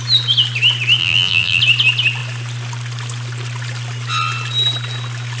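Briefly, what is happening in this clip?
A songbird sings two phrases of clear whistled notes stepping down in pitch. The first ends in a quick run of sharp chattering notes. A steady low hum runs underneath.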